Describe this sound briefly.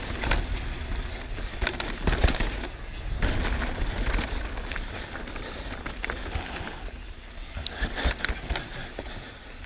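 Downhill mountain bike ridden fast down a dirt flow trail: tyres rolling over dirt and gravel, chain and suspension rattling, and sharp knocks over bumps and drops, with wind buffeting the microphone.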